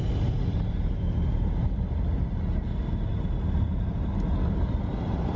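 BMW 335i's N54 twin-turbo inline-six running rough while driving, heard from inside the cabin as a steady low rumble mixed with road noise. It is misfiring: the ECU has shut off one cylinder's fuel injector to protect the engine.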